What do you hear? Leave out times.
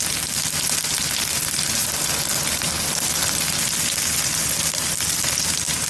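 Meat and chives sizzling in a frying pan on a camp stove.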